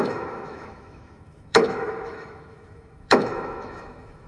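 Metronome beating slowly over a public-address system for a minute of silence, three strokes about one and a half seconds apart, each echoing out.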